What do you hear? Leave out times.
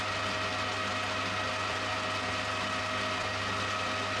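Metal lathe running steadily while a turning tool takes a light skim cut off a small engine part held in a collet chuck.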